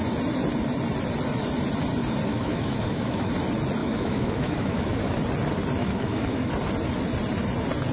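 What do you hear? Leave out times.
Steady engine and rotor noise of a helicopter.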